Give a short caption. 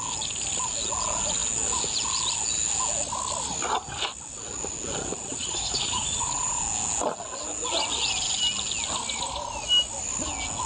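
Wild birds chirping in repeated short calls over a steady, high-pitched insect drone, with a low rumble underneath.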